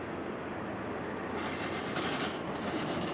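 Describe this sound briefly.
Freightliner Cascadia semi trucks pulling trailers slowly: steady diesel engine running, with clicks and rattles from the trailers.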